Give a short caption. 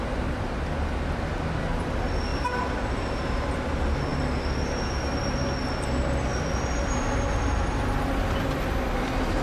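City street traffic.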